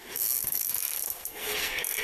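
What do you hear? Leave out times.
Fishing reel being cranked as the lure is reeled up to draw a chasing lake trout, its gears and anti-reverse giving a ratchety whirr.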